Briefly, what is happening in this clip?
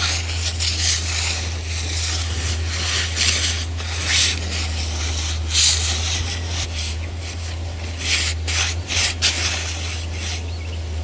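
Paintbrush and hands scrubbing and rubbing paint into a canvas laid on the ground: irregular scratchy strokes that come and go, over a steady low hum.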